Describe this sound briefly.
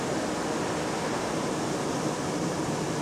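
Steady room noise.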